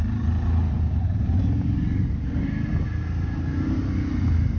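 Quad bike (ATV) engine running while riding over a sandy track, a steady low rumble whose pitch rises and falls a little with the throttle.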